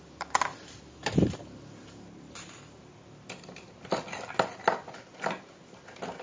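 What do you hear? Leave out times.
Small metal parts and tools being handled during a diecast toy car wheel swap: scattered clinks and clatters.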